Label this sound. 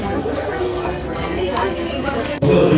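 crowd chatter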